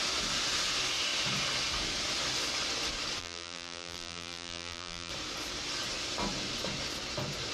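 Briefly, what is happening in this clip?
Diced onions and spices sizzling in a stainless steel sauté pan just deglazed with broth, while a wooden spoon stirs and scrapes the bottom.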